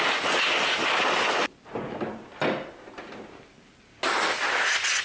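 Compressed-air blow gun hissing in two blasts of about two seconds each, blowing off a parking-brake cable, with light clatter of the cable in the pause between.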